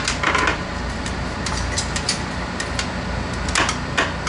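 Light clicking and rattling of a metal tape measure being handled against the suspension, a cluster of clicks near the start and another near the end, over a faint steady background hum.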